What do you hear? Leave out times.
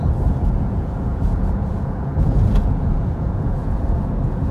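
Road and engine noise inside a moving car's cabin: a steady low rumble.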